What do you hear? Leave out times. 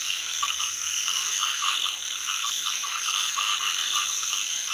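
Rice field frogs (Chinese edible frogs) croaking in pulsed calls.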